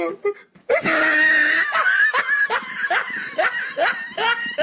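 A man laughing hard: a loud high burst about a second in, then a run of short rising cries, two or three a second.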